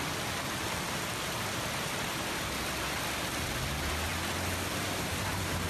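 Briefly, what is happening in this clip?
Muddy floodwater rushing down a paved street and churning around parked vehicles, a steady, even rush.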